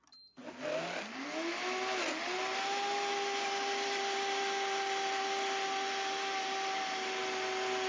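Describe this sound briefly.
MeyKey 2000 W high-speed countertop blender starting after a short beep from its control panel, its motor spinning up to a loud steady whine as it blends nuts and water for nut milk.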